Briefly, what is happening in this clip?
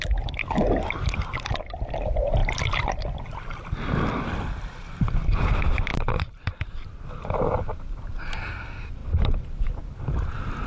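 Swimming strokes splashing and sloshing water close to the microphone, an irregular run of splashes over a rumble of water and wind buffeting the mic.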